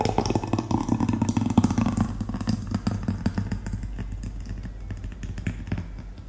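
Thick mango smoothie poured in a steady stream into a glass mug, splashing, with a tone that drops in pitch over the first couple of seconds and a steady low hum underneath. It starts and cuts off abruptly.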